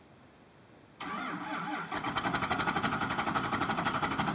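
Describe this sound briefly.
Starter cranking the cold Cummins 5.9-litre 24-valve inline-six diesel of a Dodge Ram 2500 at −20 °C, a cold-start attempt.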